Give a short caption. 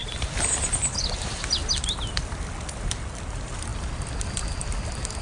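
Outdoor ambience.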